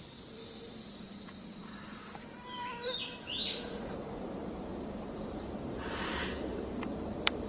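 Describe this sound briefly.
Steady high-pitched drone of tropical forest insects.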